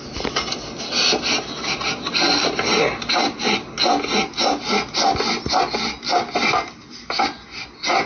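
Repeated short scraping strokes of metal on metal, a few each second, thinning to scattered scrapes near the end.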